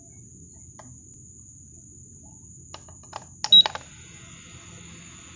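Small toy quadcopter: a few clicks and a short high beep just before four seconds in, then its tiny motors start with a faint, steady high whine while it stays on the floor, the fault that keeps it from flying. A steady high hiss runs underneath.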